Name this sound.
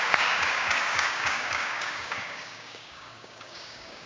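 applause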